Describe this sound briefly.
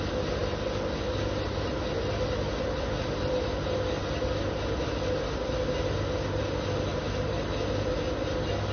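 Probat Probatone P12 Series 2 coffee roaster running during a roast: the drum turning with beans tumbling inside, and its fans and burner making a steady hum and rush with a few constant tones.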